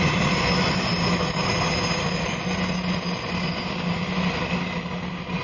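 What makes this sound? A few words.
freight train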